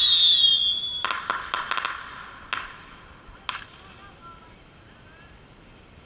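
Consumer aerial firework going off: a whistle that sinks slightly in pitch for about a second and a half, then a quick cluster of sharp crackling pops, two more single pops about a second apart, and then it dies away.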